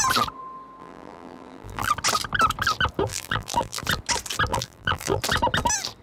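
Squeaky, high-pitched chirps in quick runs of about four or five a second, the sound for a sponge scrubbing a stone. They stop for about a second and a half, then start again.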